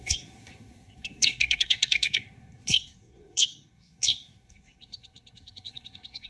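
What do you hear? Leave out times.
Caged kacial kombo (cucak kombo) songbird singing a long run of sharp, high, clipped notes, broken by several fast rattling trills.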